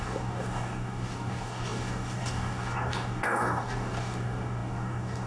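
A single sharp clink of crockery about three and a half seconds in, with a brief high ring. It sits over a steady low electrical hum.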